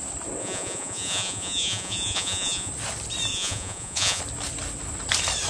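Summer backyard ambience: a steady high-pitched insect drone, with a bird giving runs of short down-slurred calls, several a second, and a couple of soft thumps from someone walking across the grass.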